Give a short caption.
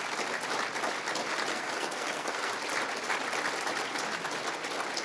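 Standing banquet audience applauding steadily after a speech.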